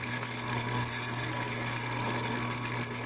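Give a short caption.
Bench drill press running steadily, its motor and belt drive giving a constant mechanical hum with several steady tones.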